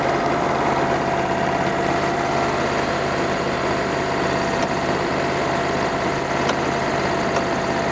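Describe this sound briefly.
Wood-Mizer portable band sawmill's engine running steadily.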